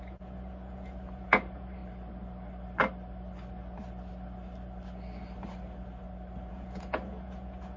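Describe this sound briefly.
Fingertips rubbing oil paint onto metal jar lids, a faint scratchy rubbing, broken by about four sharp taps of the metal lids being handled. A steady low hum runs underneath.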